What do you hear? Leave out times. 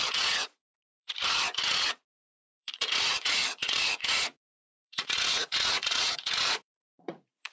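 Small magnetic balls rattling and scraping against each other in short bursts as strips and sheets of them are pushed and rolled by hand.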